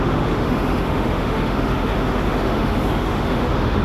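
Heavy diesel truck engine idling with a steady rumble.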